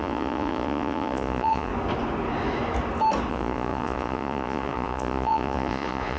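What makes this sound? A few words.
printer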